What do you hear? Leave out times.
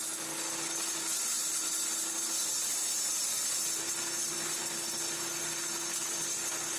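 Table saw running steadily with a 7 1/4 inch blade cutting out the inside of a spinning wooden bowl held in a jig, a continuous whine and hiss of the blade chewing wood over a steady hum.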